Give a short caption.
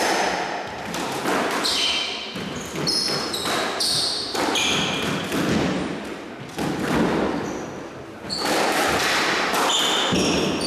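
Squash ball knocking against the walls and rackets, with sports shoes squeaking sharply on the wooden court floor, echoing in the enclosed court.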